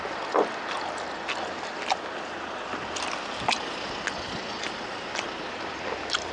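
Close-miked mukbang eating sounds: chewing and wet mouth smacks of a person eating saucy braised pork ribs, with irregular sharp clicks, the loudest about half a second in and again about three and a half seconds in.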